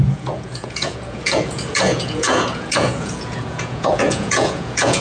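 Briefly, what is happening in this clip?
A workshop air compressor's motor cuts off with a thump.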